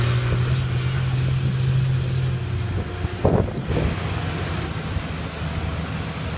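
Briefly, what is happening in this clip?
Tractor engine running hard and steady while pulling on a tractor-pull track, its note slowly fading.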